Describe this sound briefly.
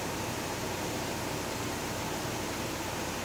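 Steady background hiss with a low hum underneath, unchanging throughout: the recording's room noise.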